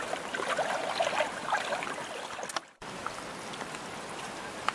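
Shallow water sloshing and lapping with small irregular splashes as a person wades through it towing an inflatable dinghy. After about three seconds it cuts off to a faint steady hiss with a couple of small clicks.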